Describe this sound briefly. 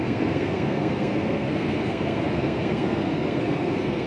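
Steady cabin noise of an airliner in flight: an even, unbroken rumble of engines and airflow.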